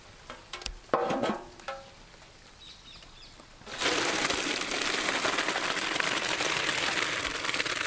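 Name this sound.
pouring water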